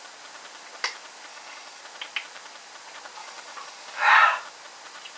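A few faint clicks and mouth noises, then about three and a half seconds in one short, forceful breath out through the open mouth, a reaction to the vinegar-heavy buffalo sauce just sucked from the packet.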